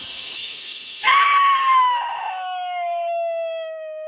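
A man's voice: a breathy hiss, then one long, high falsetto wail that slides slowly down in pitch and is held.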